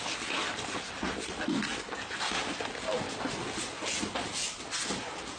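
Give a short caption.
Jiu-jitsu grapplers rolling on mats: irregular slaps and thuds of hands and bodies, with scuffing, and voices faintly in the background.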